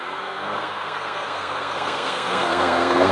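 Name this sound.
rally car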